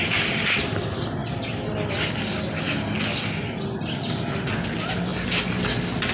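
Outdoor background noise with birds chirping in short, sharp calls at irregular intervals, a quick cluster of them near the end.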